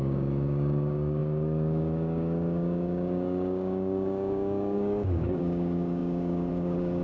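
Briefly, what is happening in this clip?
2019 Yamaha MT-09's three-cylinder engine through an Akrapovic carbon full-system exhaust with no dB killer, accelerating hard.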